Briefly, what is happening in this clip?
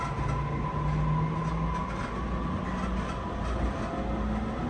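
An E231 series 1000-subseries electric train's Hitachi IGBT-VVVF inverter and traction motors, heard from inside the car. Their whine rises in pitch in several steps as the train picks up speed, over a steady rumble of running gear.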